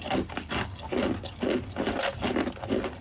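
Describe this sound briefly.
Clear ice cubes clinking and rattling against each other as fingers pick through a bowl of ice, a dense run of small clicks and knocks.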